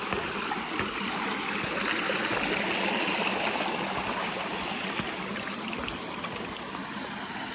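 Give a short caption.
Creek water rushing over rocks, a steady rush.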